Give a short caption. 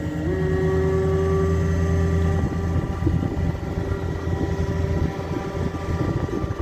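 A GMC C8500 digger truck's engine running steadily, with a pitched whine from the Terex Commander digger derrick's hydraulics as the boom and auger are moved.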